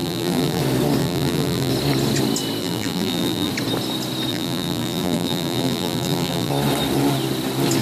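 Ruby-throated hummingbirds' wings humming as several birds hover and come and go, a wavering buzz that swells as birds fly close, loudest near the end, with scattered short high chips.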